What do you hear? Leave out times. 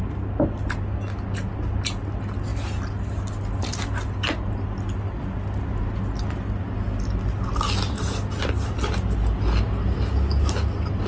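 Close-up mouth sounds of chewing and biting crispy deep-fried food.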